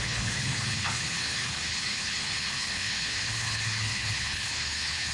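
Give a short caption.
Lampworking bench torch hissing steadily while glass is worked in its flame.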